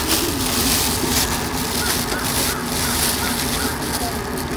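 Plastic bag crinkling and rustling in uneven bursts as raw pork is handled inside it.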